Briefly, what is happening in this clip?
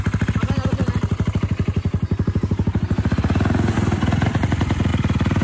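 Drag-style moped engine running through a racing exhaust. It idles with loud, even pulses.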